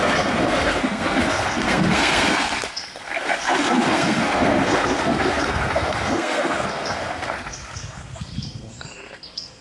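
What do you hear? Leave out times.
Water splashing as a person wades and digs by hand in a shallow mangrove creek for mangrove clams.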